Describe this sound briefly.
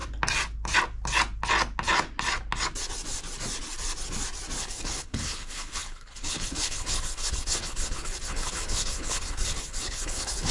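400-grit sandpaper on a hand pad sanding cured green fine body filler on a car bumper corner.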